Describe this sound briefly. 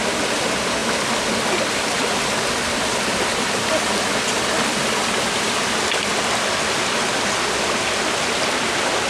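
Water of a rocky stream spilling over a small waterfall into a pool: a steady rushing.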